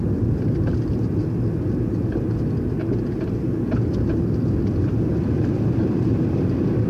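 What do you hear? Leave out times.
Car driving along a road.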